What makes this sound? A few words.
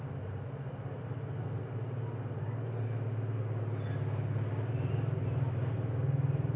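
engine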